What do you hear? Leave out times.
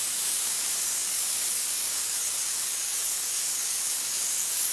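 Ryobi PE1600 900-watt single-action rotary polisher running at its top speed setting, driving a 150 mm sponge buff with extra-fine compound over car paint.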